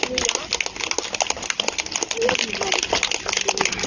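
A crowd applauding, with many separate, irregular claps and faint voices underneath.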